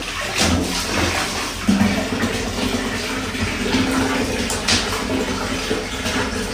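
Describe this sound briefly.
Water from a wall tap pouring into a plastic basin of water, splashing steadily.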